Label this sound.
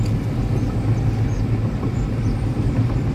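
vehicle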